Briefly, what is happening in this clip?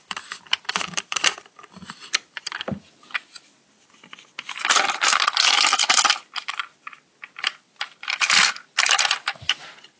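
Hands handling a plastic toy train and its packaging: irregular light clicks and taps.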